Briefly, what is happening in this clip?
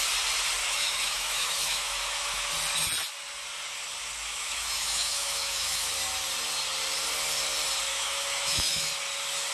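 Handheld electric angle grinder cutting through a rubber hydraulic breaker hose to take off its damaged end fitting: a steady motor whine over a loud grinding rasp.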